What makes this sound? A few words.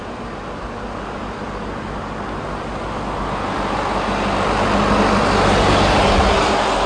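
road traffic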